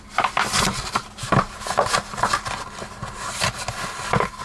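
Folded patterned paper being rustled and crinkled by hand as the creases of a small paper bag are opened out, giving a run of irregular crisp crackles.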